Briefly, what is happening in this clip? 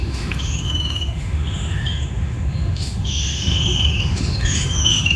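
Small birds chirping and calling in short, varied phrases, some notes falling in pitch, with a few scattered clicks.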